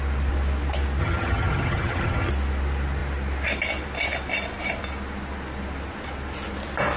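Stainless steel moka pot parts clicking and clinking against each other as they are handled and taken apart: a quick run of light metallic clicks about three and a half to four and a half seconds in, then one sharper clink with a brief ring near the end, over a steady low hum.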